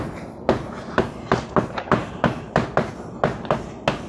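Chalk tapping and clicking against a blackboard as a formula is written: a quick, uneven run of sharp taps, several a second.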